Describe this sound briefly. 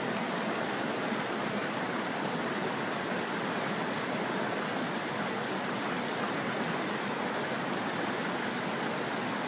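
Steady rushing of a nearby stream or small cascade, an even water noise that stays constant throughout.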